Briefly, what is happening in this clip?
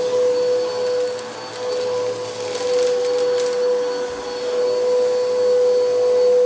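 Bissell PowerForce Helix Turbo upright vacuum cleaner running on carpet with a steady motor whine.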